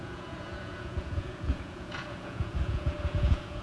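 A quiet hall with a steady low hum, broken by scattered soft, low thumps and bumps that cluster in the second half, and a brief faint rustle about two seconds in.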